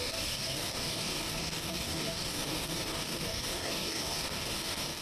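Heavy rain pouring steadily onto a flooded street, a dense even hiss.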